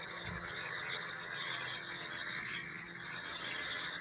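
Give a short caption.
Pressure washer jetting water onto stone paving: a steady high hiss of the spray hitting the stone, over a steady low hum from the machine.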